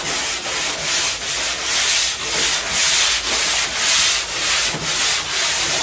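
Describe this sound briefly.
A foam glass sanding block ('fart rock') rubbed back and forth over body filler on a car body panel.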